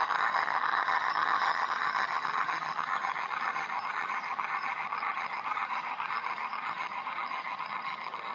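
HO scale model train, a 2-8-2 Mikado steam locomotive with its cars, running past on the track: a steady rhythmic running noise that slowly fades as the train moves away.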